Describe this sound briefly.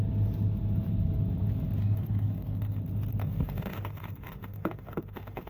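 Hydraulic screw-cone log splitter on a mini excavator boring into a log over the excavator's steady engine hum.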